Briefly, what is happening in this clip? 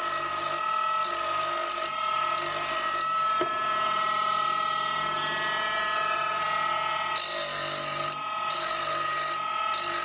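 Small grinder running with a steady whine while a high-speed steel lathe tool is ground to a 60-degree thread profile.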